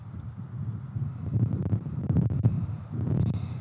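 Wind buffeting the microphone: a low, gusting rumble that swells and fades, with a few faint clicks.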